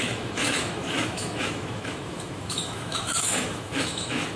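Crisp snack chips being chewed close to the microphone, a sharp crunch about every half second, loudest about three and a half seconds in.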